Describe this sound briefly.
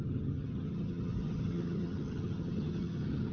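Air-cooled Porsche 911 flat-six heard from inside the cabin while driving, its pitch rising and falling with the throttle and gear changes.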